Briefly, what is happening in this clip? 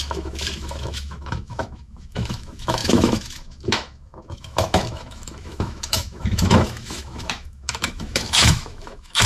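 Handling noise of a GFCI receptacle being wired into a metal wall box.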